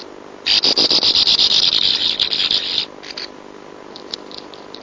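Sand martin in its nest burrow: a fast rasping train of about ten pulses a second, starting just under a second in and lasting about two seconds, then two short pulses and a few faint ones.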